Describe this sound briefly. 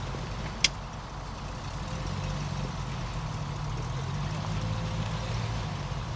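Land Rover Discovery's engine running at low revs as it crawls over rocks and a log, its pitch rising and falling with the throttle. A few sharp clicks are heard along the way.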